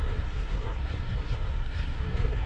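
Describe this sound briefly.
Rolling noise of an NS Bikes RAG+ 2 gravel bike's tyres on a tarmac road, with wind rumble on a microphone mounted on the moving bike.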